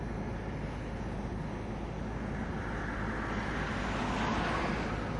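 Steady low rumble heard from inside a standing car, with a rushing swell that builds and fades about three to five seconds in.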